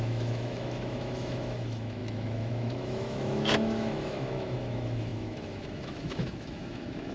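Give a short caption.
Jeep JK on 37-inch tires driving through deep snow.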